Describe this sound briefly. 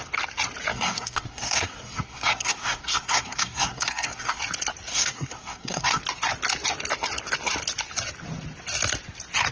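Giant panda chewing raw carrot and pumpkin.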